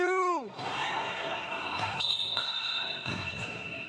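Indoor basketball game in a gym: a man's loud shout that rises and falls in pitch right at the start, then, about two seconds in, a long steady high-pitched tone that lasts nearly two seconds and signals a stop in play.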